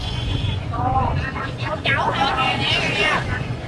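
Street-market ambience: several voices talking at a distance over a steady low motorbike engine rumble.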